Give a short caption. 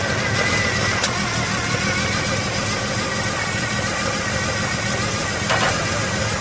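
Nissan S20 2.0-litre twin-cam straight-six in a fully tuned Hakosuka Skyline GT-R, breathing through triple carburettors with open intake funnels, idling steadily and quietly.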